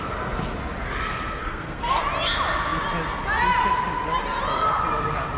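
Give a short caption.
Thuds of stamps and landings on a carpeted wushu floor during a sabre routine.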